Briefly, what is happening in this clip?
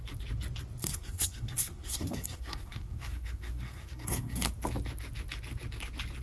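Two guinea pigs biting and chewing crisp celery stalks: faint, irregular crunching and tearing of the fibrous stalks.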